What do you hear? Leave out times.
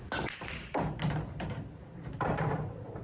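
A nine-ball break shot.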